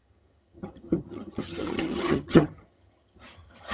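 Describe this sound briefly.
Hardback books being handled and slid into a slipcase: two light taps.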